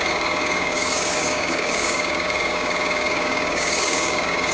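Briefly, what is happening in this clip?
Cine film projector running.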